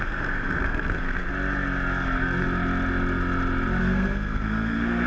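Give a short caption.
Ducati Monster 1200's 1198 cc L-twin engine at full race pace: it climbs in pitch under hard acceleration, drops sharply at upshifts, and falls away under braking, several times over. Steady wind noise rushes under it throughout.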